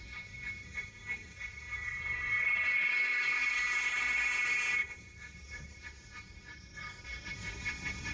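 Hornby OO gauge Rocket model's DCC sound decoder playing steam chuffs through its small speaker, about three a second. About two seconds in, the new custom horn, recorded from a trumpet, swells into one held note, the loudest sound, and cuts off suddenly about five seconds in. The chuffs grow louder near the end.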